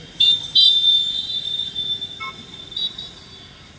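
Vehicle horns honking in street traffic: a short high-pitched toot, then a longer honk held for about two seconds and fading, and another brief toot about three seconds in.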